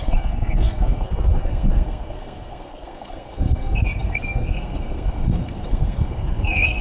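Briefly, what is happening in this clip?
Small songbirds chirping and calling.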